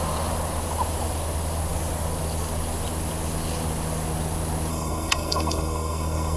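Steady low background noise with a faint high hiss, broken by one sharp click about five seconds in, followed by a few faint ticks.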